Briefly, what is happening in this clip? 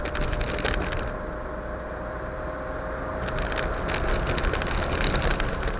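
Car driving, heard from inside the cabin: steady engine and tyre noise with a low rumble and a faint tone slowly rising in pitch. Spells of light rattling and clicking come and go several times.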